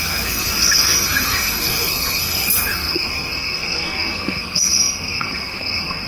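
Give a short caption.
Steady, high-pitched chorus of insects droning without pause, with a few short bird calls breaking through at intervals.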